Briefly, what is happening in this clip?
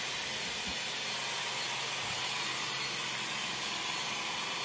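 Ninja Professional 1500-watt countertop blender puréeing tomatoes, chiles, garlic and water into salsa. After a few clicks and knocks as the jar is handled.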